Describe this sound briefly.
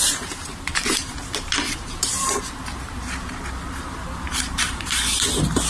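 A square of origami paper being handled and folded by hand: faint rustling swishes and crackles, with sharp little ticks as the creases are pressed flat.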